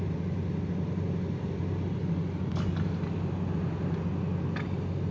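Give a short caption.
A steady low engine hum, as of a vehicle idling.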